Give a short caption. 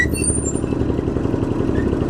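Honda Gyro X TD01 late-model two-stroke scooter engine, heard while riding.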